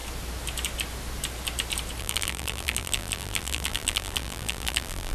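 Typing on a computer keyboard: quick, irregular keystrokes with short pauses between runs, over a faint steady low hum.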